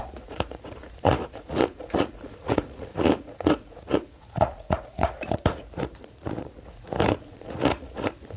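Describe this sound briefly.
Close-miked biting and chewing of a dry, chalky block of pressed powdered cream.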